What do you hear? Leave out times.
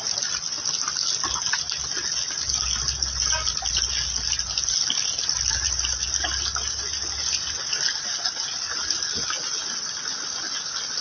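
Steady rain falling on the foliage of a large tree and on the leaf litter below: a dense, even patter of drops.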